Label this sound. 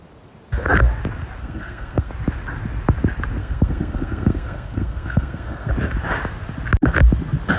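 footsteps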